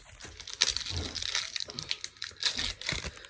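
Foil trading card pack wrapper crinkling and crackling in the hands as it is picked up and opened.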